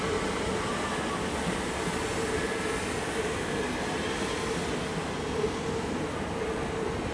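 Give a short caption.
Southeastern Class 375 Electrostar electric multiple units running through the station with wheel-on-rail rolling noise.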